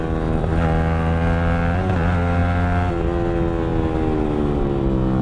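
Yamaha R15 V3's single-cylinder engine running under way, its note steady at first, then dropping about two and a half seconds in and easing lower as the throttle comes off.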